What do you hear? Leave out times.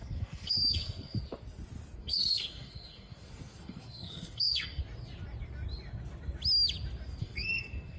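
Shepherd's whistle commands from a sheepdog handler.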